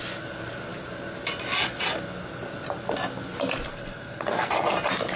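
Sweet potato chunks being scraped off a plastic cutting board with a metal scraper and dropping into a pot of boiling water: scattered scrapes and knocks, busiest about four and a half seconds in, over the steady hiss of the boil.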